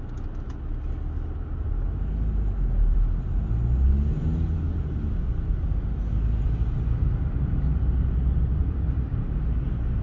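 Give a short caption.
Car driving along a road: steady engine and tyre rumble.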